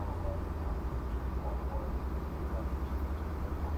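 Distant VIA Rail F40PH-2D diesel locomotive approaching at speed, heard as a steady low rumble.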